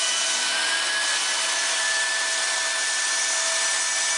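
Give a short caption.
Pro Vario 30 20 ZK vertical CNC router running: a high spindle whine over the steady rush of its dust extraction, as it mills a plywood sheet.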